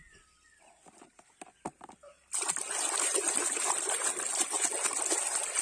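A few light clicks of handling, then about two and a half seconds in, a hand splashing and churning foamy water in a tub, a continuous sloshing that runs on to the end.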